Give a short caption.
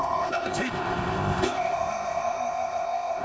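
A radio football commentator's long drawn-out goal cry, sung out on held notes with a short break for breath.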